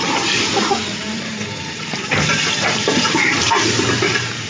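Chicken pieces sizzling in masala in a metal cooking pot while a steel ladle stirs them. The ladle scrapes and knocks against the pot a few times in the second half.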